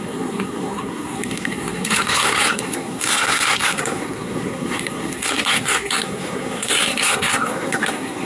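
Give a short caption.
Spinach being chopped on a boti, a curved blade fixed in a wooden base.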